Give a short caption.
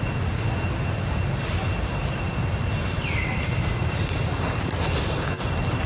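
Outdoor forest ambience: a steady low rumble and a thin steady high whine.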